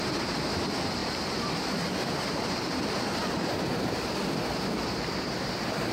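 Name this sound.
sea waves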